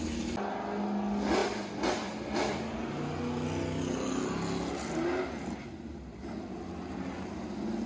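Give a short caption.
Alfa Romeo 33 sports-prototype racing engine running at a lumpy idle and blipped again and again, each rev rising and falling, as the car pulls out onto the pit lane.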